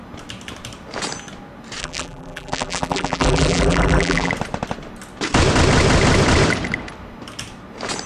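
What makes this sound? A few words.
gunfire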